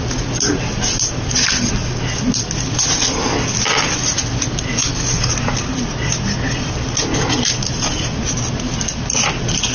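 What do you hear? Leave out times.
Thin 15 cm kami origami paper being folded and creased between the fingers: faint, irregular crinkles and small sharp paper clicks.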